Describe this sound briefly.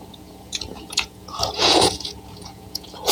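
Mouth sounds of someone eating a crisp-crusted fried empanada: faint wet chewing clicks.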